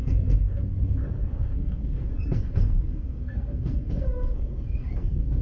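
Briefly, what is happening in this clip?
Steady low rumble of a JR West KiHa 47 diesel railcar, heard from inside the passenger cabin while the train is running, with scattered light clicks over it.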